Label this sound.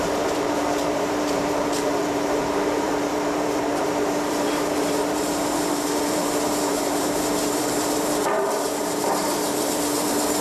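thicknesser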